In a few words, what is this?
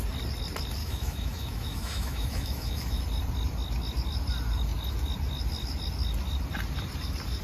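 insects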